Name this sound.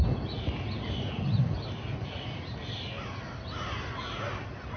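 bird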